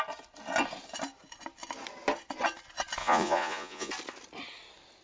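Cast iron camp oven and its lid being handled: a string of sharp metal clanks and clinks, the loudest near the start, the rest scattered over the next four seconds.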